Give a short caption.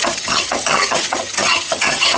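Metal spatula scraping and clinking against a metal kadai, stirring a dry-fried mix of chopped snake gourd, with a light sizzle underneath.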